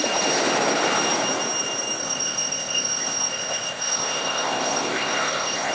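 Slurping and sucking at a grilled eggplant, loudest about half a second in and again near the end, over a steady high-pitched whine.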